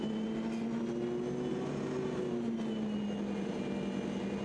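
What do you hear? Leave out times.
A MAN natural-gas (CNG) articulated city bus driving, heard from inside the passenger cabin, with a steady engine-and-drivetrain drone.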